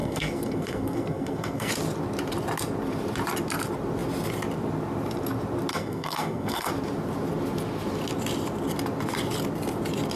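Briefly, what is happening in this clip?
Scattered light plastic clicks and clacks of a clear cassette tape being handled and loaded into a portable cassette player.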